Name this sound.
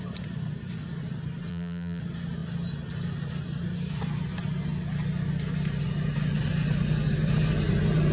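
vehicle engine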